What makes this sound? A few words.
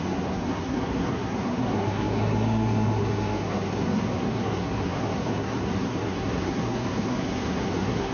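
boat engine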